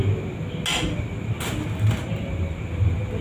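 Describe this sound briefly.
A spoon clicking against a plate while rice is scooped onto it: a few separate sharp clicks.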